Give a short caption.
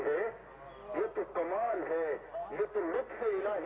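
Only speech: a man preaching into a microphone, his voice rising and falling in long, swelling phrases.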